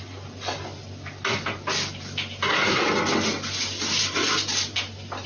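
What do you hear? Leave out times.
Metal fish slice scraping and scooping oven chips off a foil-lined baking tray, in several short bursts with pauses between.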